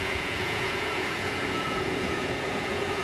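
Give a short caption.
Adelaide Metro 4000 Class electric multiple unit pulling into a platform, with a steady rumble of wheels on rail.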